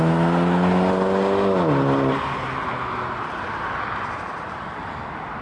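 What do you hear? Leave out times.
Mini Cooper S's 192 bhp turbocharged four-cylinder engine pulling hard as the car accelerates away.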